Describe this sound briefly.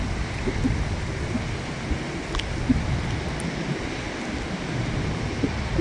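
Gusty storm wind buffeting the microphone in a low rumble that swells and eases, with surf breaking on the beach behind it.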